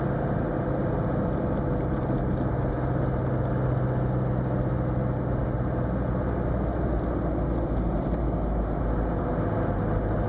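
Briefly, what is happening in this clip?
Land Rover Defender 110's 300Tdi 2.5-litre four-cylinder turbodiesel engine running steadily under way, heard from inside the cab, its pitch shifting a few times as the speed changes.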